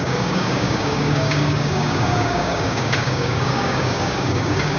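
Air rowing machine's fan flywheel whirring as it is pulled through steady strokes, the low hum swelling and easing with each stroke, over gym background noise and faint voices.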